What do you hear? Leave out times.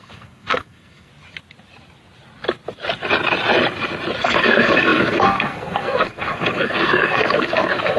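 A wooden stick stirring fertilizer solution in a plastic bucket: continuous sloshing with the stick scraping and knocking against the bucket.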